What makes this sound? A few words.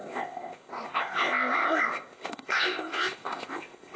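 dog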